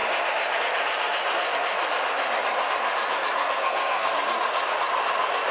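O gauge model train rolling steadily along its track: an even rumbling run with rapid clicking of the wheels over the rail joints.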